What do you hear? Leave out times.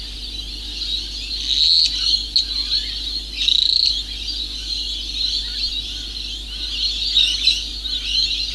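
Dense wildlife chorus of many high, rapid chirping calls.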